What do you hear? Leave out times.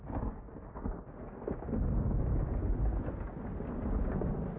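Rain falling steadily.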